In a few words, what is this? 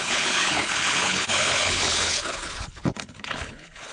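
power saw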